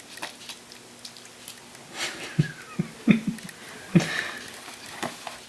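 A baby's soft breaths and small mouth sounds and grunts while mouthing a mesh fresh-food feeder. The sounds come as a handful of short, quiet noises after about two seconds of near quiet.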